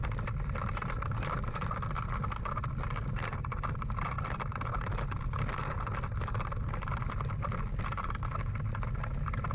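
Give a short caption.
Schwinn bicycle dog trailer rolling over pavement, heard from inside: a loud, steady low rumble of the wheels and frame with frequent rattles and knocks from bumps in the road.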